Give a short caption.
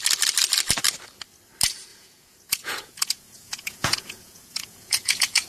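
Beretta 92FS pistol's action being worked by hand: runs of sharp metallic clicks and clacks from the slide and trigger, with single clicks between. The sand- and mud-fouled action is sticking, with something gummed up inside.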